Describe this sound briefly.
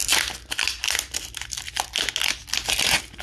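Foil wrapper of a Pokémon card booster pack crinkling as it is handled and opened, a run of short, irregular crackles.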